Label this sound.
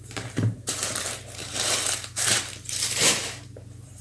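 packing paper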